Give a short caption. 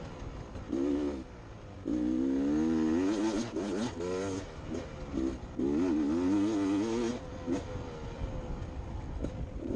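Dirt bike engine running under changing throttle as it is ridden along a rough dirt trail, its revs rising and falling again and again.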